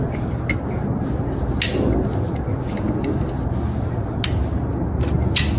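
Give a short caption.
Scattered sharp metallic clicks of a pick prying at the retaining clip on the furnace inducer motor's shaft to free the fan wheel.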